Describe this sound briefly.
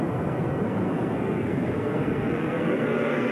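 A large pack of three-wheeled ATVs racing down a dirt track together, their many small engines blending into one dense, steady drone.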